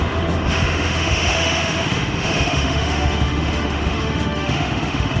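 Small gasoline engine running steadily, driving a rice thresher's spinning drum. About a second in, a rushing hiss comes up as a bundle of rice stalks is held against the drum and the grain is stripped off, easing after two or three seconds.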